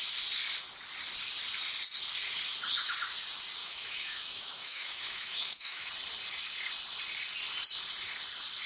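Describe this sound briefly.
Forest ambience.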